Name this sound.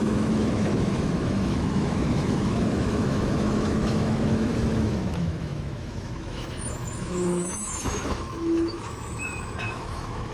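garbage truck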